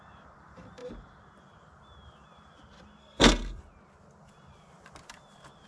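Climbing down the ladder of an elevated metal deer stand: one loud knock about three seconds in, with a smaller knock before it and light taps and clicks afterward.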